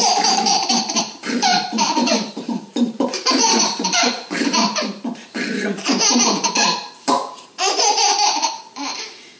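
A baby laughing hard in repeated bursts with short breaks between them. A brief knock comes about seven seconds in.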